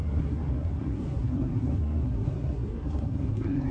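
Low engine drone and road rumble heard from inside a moving bus, steady throughout.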